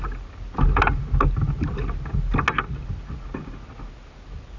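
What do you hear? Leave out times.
Irregular spells of knocks, bumps and rubbing on a plastic kayak's hull, with sharp clicks among them, quieter between the spells.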